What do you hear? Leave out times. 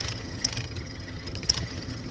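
Bicycle ride on rough pavement.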